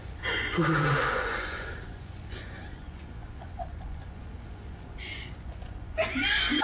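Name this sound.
laughter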